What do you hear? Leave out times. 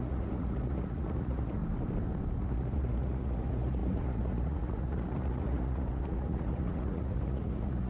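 Loud, steady wind rushing over the microphone of a tandem hang glider under aerotow, with a faint steady hum underneath.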